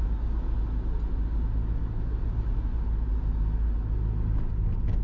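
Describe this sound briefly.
Car driving in city traffic: a steady low rumble of engine and road noise.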